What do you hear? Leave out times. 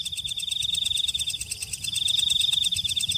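Walang kecek, a leaf-mimic katydid, stridulating.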